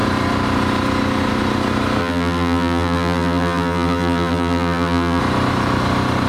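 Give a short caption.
An engine running steadily at an even speed.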